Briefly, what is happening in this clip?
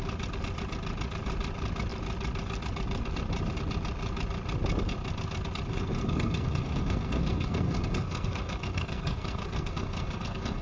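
Small tiller-steered outboard motor running steadily at low trolling speed.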